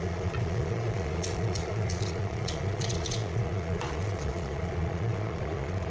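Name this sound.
hum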